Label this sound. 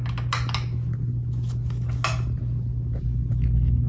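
lamp switch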